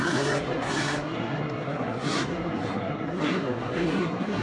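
Monster truck's V8 engine revving in a string of short throttle bursts, six or seven in all, over a steady engine drone.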